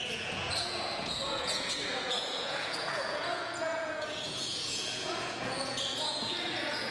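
Live basketball play on a gym floor: sneakers squeaking in short high squeals, the ball bouncing, and players' voices calling out indistinctly in the hall.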